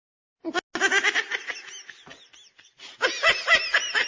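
High-pitched laughing in a fast run of short pulses, starting about half a second in.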